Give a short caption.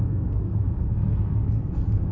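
Steady low rumble of road and engine noise inside a moving vehicle's cabin.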